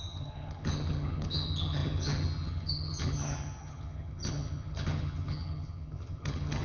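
Basketball dribbled and bounced on a hardwood gym floor in irregular thuds, with short high-pitched squeaks of sneakers on the boards as players run and cut.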